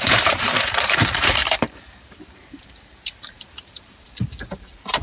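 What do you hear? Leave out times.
Small metal parts jingling and clicking as screws and a tool are handled while the dashboard screen module is fitted back onto its mounting posts.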